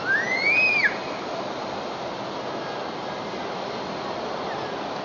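Railway station and city background noise, steady throughout, with one loud high whistle-like tone that rises, holds and falls about half a second in.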